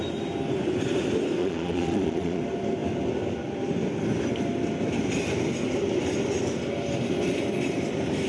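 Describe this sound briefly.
Passenger coaches of a train rolling past close by: a steady rumble of steel wheels on the rails, with short faint squeals from the wheels now and then.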